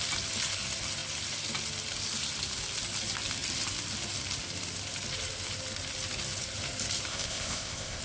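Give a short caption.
Chicken pieces frying in hot oil in a pan, a steady sizzle that eases a little as they are turned and lifted out.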